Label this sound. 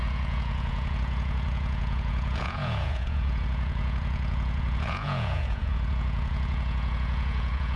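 motorcycle engine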